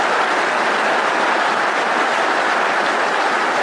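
Large audience applauding, a steady dense clapping that holds at an even level throughout.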